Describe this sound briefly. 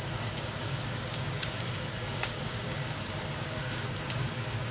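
Gas stove burner running under a whole fish grilling on a wire rack: a steady low rumble with an even hiss, and faint scattered crackles and ticks from the cooking fish.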